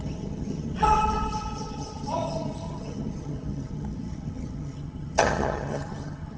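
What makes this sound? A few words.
curling stone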